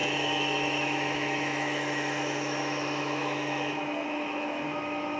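Tormach 1100 CNC mill's spindle running steadily while it turns an aluminium workpiece against a high-speed steel tool on a roughing cut, with coolant spraying: a constant machine hum over a hiss of cutting and coolant. One low part of the hum drops out about four seconds in.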